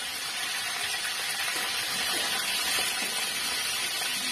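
Slices of lapu-lapu (grouper) sizzling in hot oil in a wok, a steady hiss, being fried only until half-cooked.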